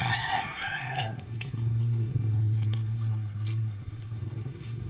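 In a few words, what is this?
rooster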